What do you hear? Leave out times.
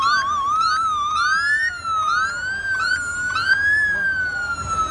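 Police motorcycle sirens passing close.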